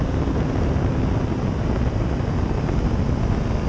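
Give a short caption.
Sport motorcycle engine running hard at track speed, its pitch rising and falling, under heavy wind noise on the microphone.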